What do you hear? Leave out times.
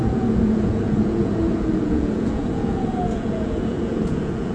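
Tram running along its track, heard from inside the car: a steady rumble of wheels on rails, with the traction motors' whine rising in pitch as it speeds up and falling again as it slows.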